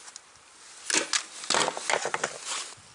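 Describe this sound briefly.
Staple gun firing staples through carpet into a plywood board.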